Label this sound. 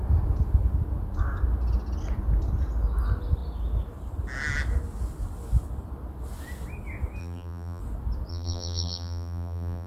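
bird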